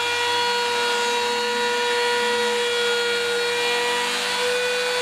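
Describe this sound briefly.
Porter-Cable router motor on a CNC router running at full speed with a steady high whine.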